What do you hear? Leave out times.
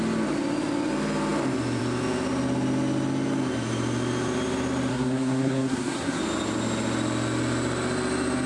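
Supercharged LT5 V8 pickup running on a chassis dyno during a fifth-gear pull.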